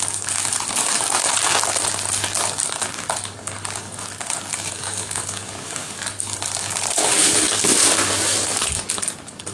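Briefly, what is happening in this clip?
Crinkly plastic sweet wrapper being worked open by hand, rustling in irregular bursts.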